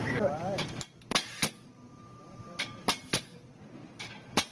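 A pneumatic Kodi Klip rebar clip tool firing clips onto rebar intersections: a series of sharp snaps, mostly in quick pairs or threes.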